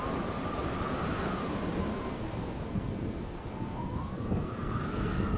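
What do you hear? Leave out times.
A siren wailing.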